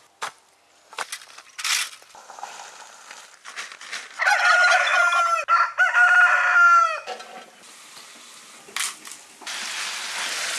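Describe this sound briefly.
Scattered rustles and knocks.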